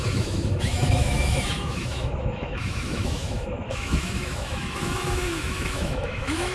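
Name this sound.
RC excavator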